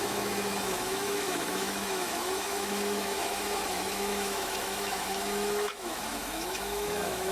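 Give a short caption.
Warco lathe running a 12 mm end mill in its headstock collet, the cutter milling a slot in a workpiece fed across it on a vertical slide: a steady machine drone with the cut.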